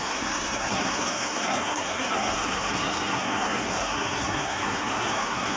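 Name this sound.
motor grader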